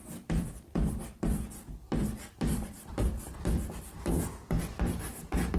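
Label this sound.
chalkboard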